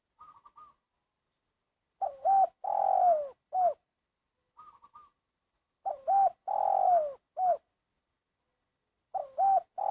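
Spotted dove cooing three times, about three and a half seconds apart: each phrase is two quick notes, a longer coo that falls at the end, then a single short closing note, the 'kuk satu' call. Faint short trilled notes come between the first phrases.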